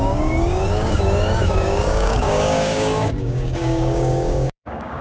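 Car engine accelerating hard, its pitch climbing and dropping back at each gear change, heard from inside a following car. About four and a half seconds in it cuts off abruptly, then gives way to quieter road noise.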